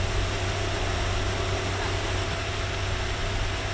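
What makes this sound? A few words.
engine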